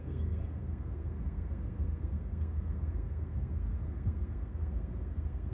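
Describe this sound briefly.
Steady low rumble inside an Infiniti Q50 Red Sport 400 cruising on a snow-covered highway: road, tyre and wind noise mixed with the engine, with no change in speed or revs.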